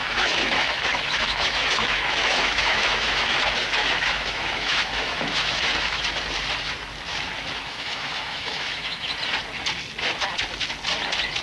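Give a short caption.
Stable-yard ambience: a steady background hiss dotted with many short clicks and scuffs of horses' hooves and footsteps on a dirt yard.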